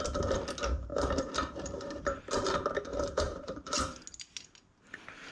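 Quick, irregular metallic clicking and rattling from a bearing-removal tool being worked in a motorcycle wheel hub to draw out a collapsed wheel bearing. The clicking stops about three and a half seconds in.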